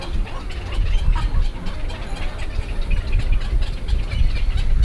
梅花湖, Dongshan Township - Birds and Duck
Tourist, Tourist Scenic Area, At the lake, Birdsong, Duck calls, White egrets
Sony PCM D50+ Soundman OKM II
27 July 2014, 11:55